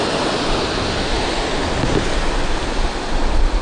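Ocean surf washing up a sandy beach, with wind rumbling on the microphone.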